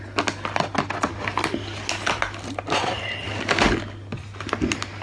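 Plastic candy wrappers crinkling and rustling as a hand rummages through a box of sweets and picks one out: a quick, irregular run of small crackles.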